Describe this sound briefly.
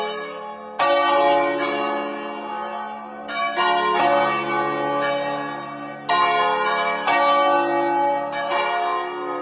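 The four largest bronze bells of a seven-bell Crespi peal from 1753, tuned D-flat, F, A-flat and the octave D-flat, swung full circle by hand.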